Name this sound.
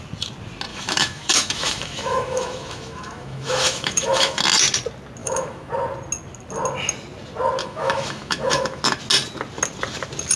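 bolts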